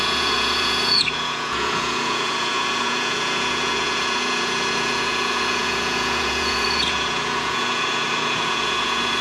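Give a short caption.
CNC milling machine spindle running steadily as an end mill cuts an aluminium part, with a high whine that starts and stops several times as the machine moves.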